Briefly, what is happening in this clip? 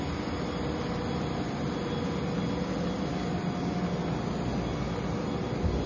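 Steady mechanical hum with a hiss and faint steady whining tones, like machinery or ventilation running.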